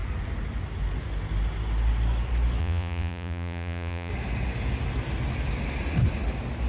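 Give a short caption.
Street traffic: a car engine running nearby over a steady low rumble.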